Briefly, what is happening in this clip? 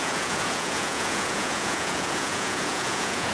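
Whitewater rapid on the Chattooga River: a loud, steady rush of churning, foaming water through a river drop.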